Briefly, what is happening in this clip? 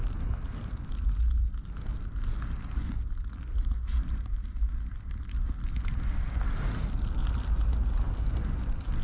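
Skis running through deep powder snow, a steady hiss of snow, under heavy wind buffeting on a body-worn camera's microphone from the skier's own speed.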